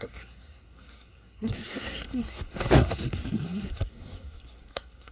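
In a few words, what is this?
handling noise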